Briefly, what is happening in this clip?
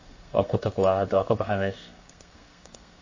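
Computer mouse clicking.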